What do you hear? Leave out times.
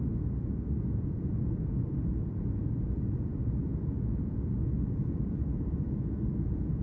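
Steady low rumble inside a jet airliner's cabin on final approach and landing: engine and airflow noise.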